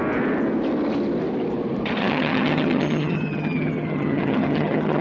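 Propeller warplane engines droning loudly and steadily as the planes fly over, in a film soundtrack. A falling whistle runs through the noise about three seconds in.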